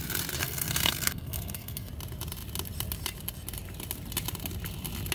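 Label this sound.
knife chopping, boiling water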